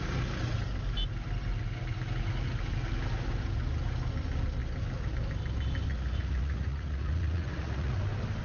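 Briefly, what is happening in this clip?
Motorcycle engine of a tricycle running steadily as it rides along, heard from inside its sidecar with a constant low rumble and road noise.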